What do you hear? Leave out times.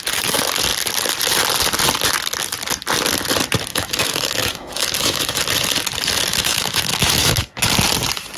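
Thin plastic packaging, small zip-lock bags and the canvas's protective film, crinkling and rustling in irregular bursts as it is handled, with short pauses between.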